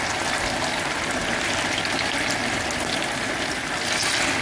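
Chicken strips deep-frying in hot oil in a karahi: a steady sizzle with scattered small crackles, a little louder near the end as another battered strip is lowered into the oil.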